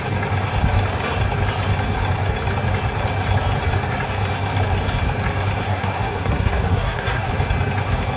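Homemade coil-winding machine driven by a brushless motor, running steadily as it winds enamelled copper wire onto a bobbin: an even low hum with a faint steady high whine.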